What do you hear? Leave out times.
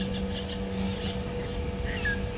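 Scattered short bird calls and chirps over a steady low hum and a low rumble.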